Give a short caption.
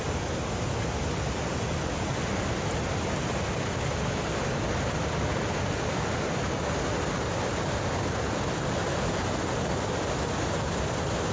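The Tully River in flood, rushing over rocky rapids: a steady, even rush of white water.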